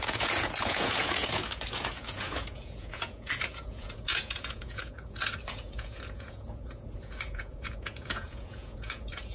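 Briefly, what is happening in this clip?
Clear plastic bags of toy parts crinkling and rustling as they are handled, with clicks and knocks of hard plastic pieces.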